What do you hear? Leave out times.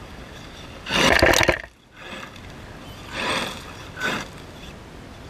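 Traxxas E-Revo RC truck's tyres skidding and spraying gravel close by.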